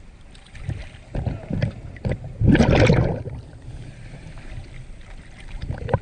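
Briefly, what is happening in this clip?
Sea water lapping and sloshing against a camera at the surface, with a few sharp splashes and a longer stretch of heavy churning water.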